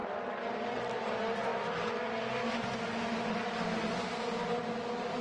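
Several BTCC touring cars' engines running hard together in a steady, layered drone, with several held pitches over tyre and engine noise.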